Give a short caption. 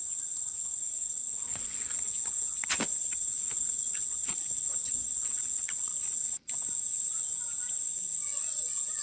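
Steady, high-pitched drone of forest insects.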